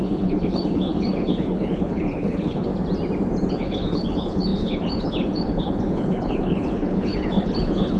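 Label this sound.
birds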